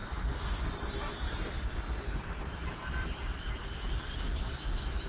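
Quadcopter drone's propellers whining in flight, a thin high whine that wavers in pitch near the end, over a steady low rumble.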